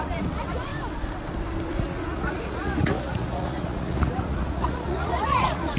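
Wind rumbling on the microphone at an outdoor football pitch, with voices calling out across the field every few seconds, one about three seconds in and another near the end.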